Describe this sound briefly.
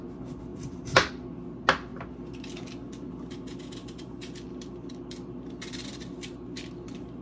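Vegetable peeler scraping carrots in quick, short strokes, coming in runs, over a steady low hum.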